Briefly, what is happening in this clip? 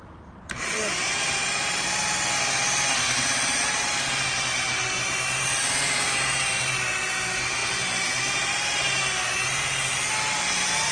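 Electric rotary polisher with a foam pad buffing polish into car paint at about speed setting 3: a steady motor whine whose pitch wavers slightly.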